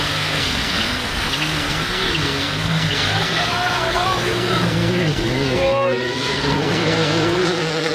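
Rally car engine revving hard through the gears, its pitch climbing and dropping repeatedly with shifts and lifts as it passes.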